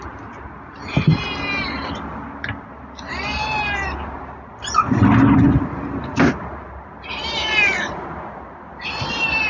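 Long-haired feral cat meowing four times, each meow rising and falling in pitch, as it waits at its empty dish for food. A short rough rustle and one sharp knock come between the second and third meows; the knock is the loudest sound.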